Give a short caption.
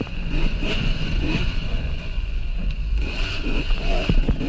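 KTM EXC 300 two-stroke enduro motorcycle engine being ridden hard. Its pitch rises and falls again and again as the rider opens the throttle, shifts and backs off for turns and jumps.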